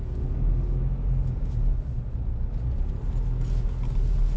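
Four-wheel drive's engine and tyre rumble heard from inside the cabin while driving on beach sand: a steady low drone.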